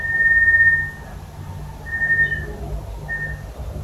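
A faint, steady, high whistling tone that holds one pitch. It sounds three times: a long stretch near the start, a shorter one about two seconds in, and a brief one near the end.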